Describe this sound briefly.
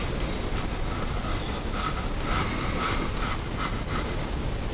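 Pencil sketching on watercolour paper: a string of faint, short scratchy strokes as the graphite is drawn across the paper.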